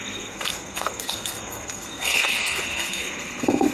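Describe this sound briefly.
A deck of playing cards being shuffled by hand: faint, irregular clicks and short soft slides of cards, over a steady high-pitched background hiss.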